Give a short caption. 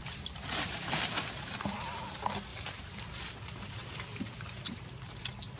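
Macaques climbing in a tree: scattered short snaps and rustles of bark and leaves over a steady outdoor background, with a few faint animal calls.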